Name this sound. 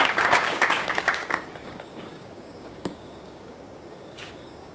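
applause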